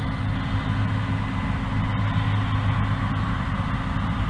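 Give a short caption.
An engine running steadily, a low even hum with no change in speed.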